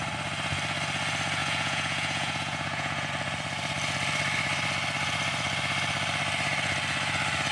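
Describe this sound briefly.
Small engine of a walk-behind hand tractor running steadily as it works a ploughed field.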